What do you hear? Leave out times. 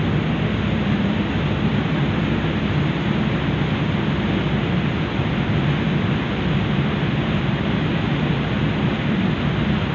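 Passenger ferry under way: a steady engine drone mixed with the rush of wind and water past the open deck, unchanging throughout.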